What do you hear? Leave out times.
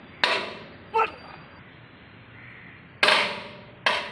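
Sharp metal clanks and knocks, about five of them, one early on ringing briefly, from a wrench and pipe extension working the steel bolts of a Sany SR235 rotary drilling rig's mast joint as it is dismantled.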